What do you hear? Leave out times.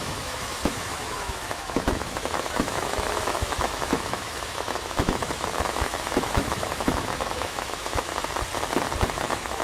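Fireworks display: a dense, continuous crackling of sparkling stars, with frequent sharp bangs and a few heavy thumps of shells going off.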